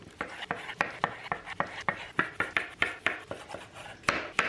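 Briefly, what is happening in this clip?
Chef's knife slicing cherry tomatoes and cucumber on a wooden cutting board.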